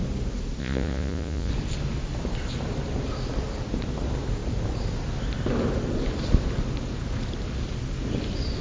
essen, gelände zeche zollverein, salzlager, kabakov installation
ausstellungshalle im ehemaligen salzlager auf dem gelände des weltkulturerbes zeche zollverein, besuchergruppe und schritte in die installation "der palast der projekte" von ilya & emilia kabakov
soundmap nrw
social ambiences/ listen to the people - in & outdoor nearfield recordings